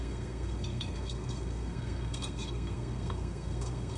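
A few faint, light metallic clinks from the gold-painted wire wreath frames as they are handled while fishing line is tied between them, over a steady low room hum.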